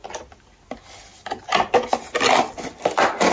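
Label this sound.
plastic packaging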